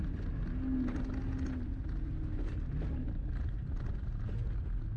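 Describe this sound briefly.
Subaru BRZ's flat-four boxer engine heard from inside the cabin, revving up and dropping back again and again as the car is driven hard around a dirt course. A steady rush of tyre and road noise runs under it, with scattered sharp ticks.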